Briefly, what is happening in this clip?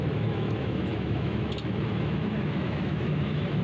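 Road traffic noise with a steady low engine hum.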